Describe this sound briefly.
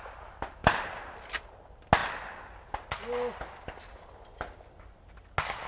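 Shotgun shots at clay targets.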